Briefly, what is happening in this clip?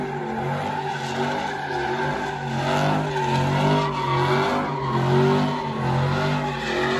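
Lowered Chevrolet Silverado pickup doing burnout donuts: the engine revs hard with its rear tyres squealing.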